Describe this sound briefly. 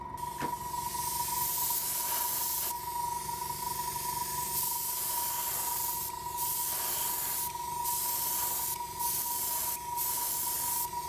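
Airbrush spraying thinned clear lacquer, a hiss of air and paint.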